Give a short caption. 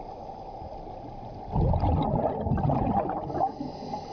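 Scuba regulator breathing heard through an underwater camera housing.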